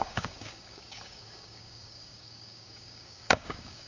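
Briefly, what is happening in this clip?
A hatchet chopping wood on a stump to split kindling.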